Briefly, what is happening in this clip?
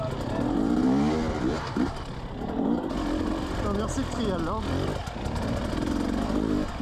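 KTM 250 EXC two-stroke dirt bike engine revving up and down over and over, its pitch rising and falling with each blip of throttle as the bike works over rocky ground.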